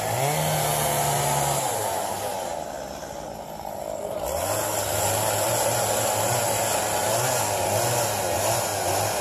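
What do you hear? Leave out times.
Chainsaw cutting into a wooden log as a sculpture is carved.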